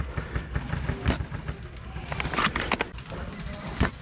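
Two sharp shots from a spring bolt-action airsoft sniper rifle (VSR), roughly three seconds apart, with smaller clicks and rustling between them as the rifle is handled.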